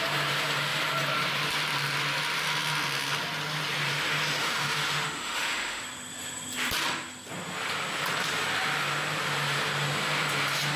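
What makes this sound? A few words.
roll forming machine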